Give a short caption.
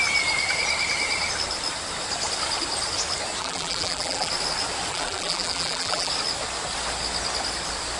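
Steady rushing of a small waterfall and stream.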